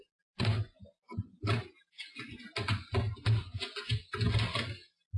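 A small screwdriver turning a tight screw out of a laptop's metal screen bracket: irregular clicks and knocks, a few a second, coming closer together in the middle.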